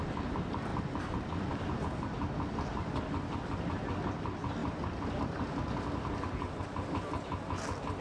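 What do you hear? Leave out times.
Engine of a Scammell Scarab three-wheeled tractor unit running steadily at low speed as it hauls a loaded flatbed trailer.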